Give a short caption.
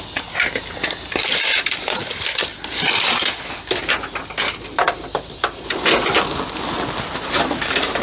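Short clicks and brief rasps of a steel tape measure being drawn out and handled against a wooden wall.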